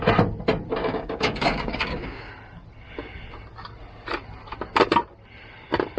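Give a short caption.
Wire racks clinking and rattling against an aluminium sheet pan while salmon fillets are shifted on them.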